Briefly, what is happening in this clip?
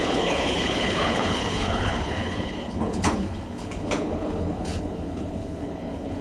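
Thyssen inclined elevator car running along its inclined track: a steady rumble with a high whine.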